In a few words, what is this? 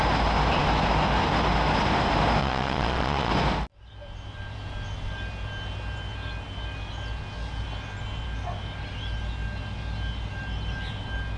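train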